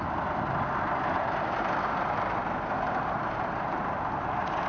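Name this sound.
ship's whistle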